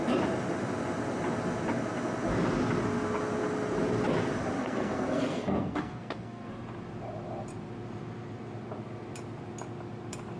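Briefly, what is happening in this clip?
Large engine lathe (1982 Tuda Jumbo 1250/4000) running, its spindle and big four-jaw chuck turning with a steady hum and a few knocks.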